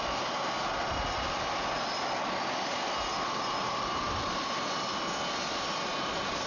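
Boeing C-17 Globemaster III's Pratt & Whitney F117 turbofan engines running steadily on the ground, a high whine over a loud rushing roar.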